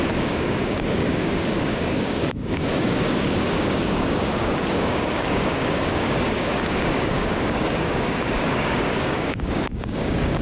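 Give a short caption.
Heavy surf breaking on a rocky shore, a steady rush of sea noise from a stormy swell, with wind buffeting the microphone. The sound cuts out briefly a few times.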